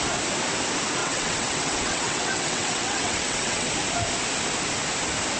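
Waterfall rushing: a steady, unbroken noise of falling water.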